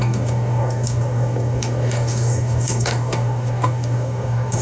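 A few faint, scattered small clicks and handling sounds over a steady low hum.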